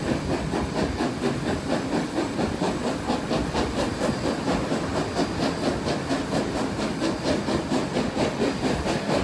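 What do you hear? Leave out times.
Two steam trains running side by side at speed, heard from an open carriage window: a steady rhythmic clatter of wheels on the rails.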